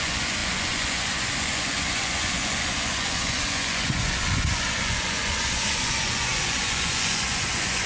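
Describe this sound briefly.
Steady rush of rain and falling water from a small waterfall into a pond, an even hiss with no pauses.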